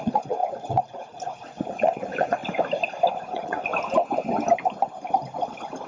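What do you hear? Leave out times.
Underwater sound picked up through a dive camera's housing: a steady, dense crackle of tiny clicks.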